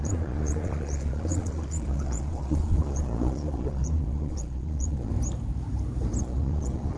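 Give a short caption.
Steady low rumble of wind on the microphone at the shore.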